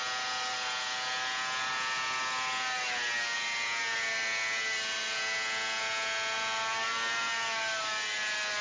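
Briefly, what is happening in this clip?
Electric planer-thicknesser planing a board: the motor's whine sags in pitch as the wood loads the cutters and climbs back as the load comes off, several times over.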